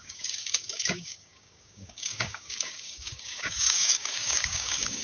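Rustling and crackling of grass and tangled vines being pushed through and trampled, with scattered small snaps of stems; the rustle grows louder near the end.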